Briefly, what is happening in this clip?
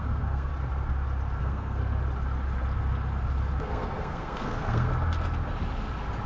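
Boat's outboard motor running.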